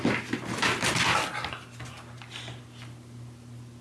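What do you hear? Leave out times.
Beagle snapping and biting at a carrot dangled on a string.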